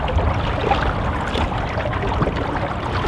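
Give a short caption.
Water splashing and lapping around a wooden canoe as it is paddled, with a few sharp knocks now and then.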